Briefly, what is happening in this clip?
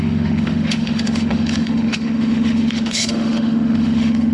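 City bus engine running with a steady low hum.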